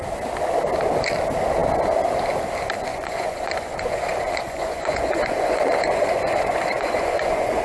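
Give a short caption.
Spinning reel being wound steadily to retrieve a cast lure, a continuous whir with scattered light clicks.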